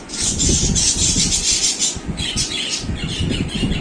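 Caged pet bird squawking and chattering in a rapid run of harsh, high calls, breaking into shorter separate chirps about halfway through.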